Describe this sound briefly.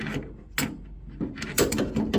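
Hands and tools fitting and tightening a new brass automatic air vent on a boiler's circulating pump.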